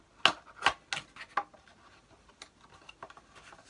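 Hands handling a travel mug and its packaging: a few sharp clicks and knocks in the first two seconds, then lighter scattered ticks.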